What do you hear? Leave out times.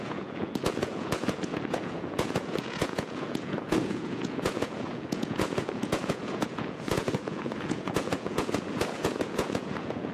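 A fireworks display.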